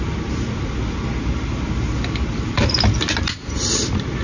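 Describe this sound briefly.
Steady low rumble of background machinery.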